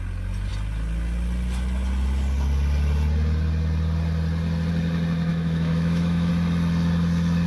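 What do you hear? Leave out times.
Heavy truck's diesel engine running hard under load as the timber-laden truck's rear wheels spin on a steep muddy slope without climbing.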